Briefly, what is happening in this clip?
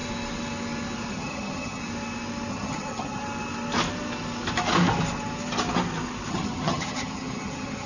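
JCB 3DX backhoe loader's diesel engine running under load with a steady, slightly wavering whine, while the backhoe digs.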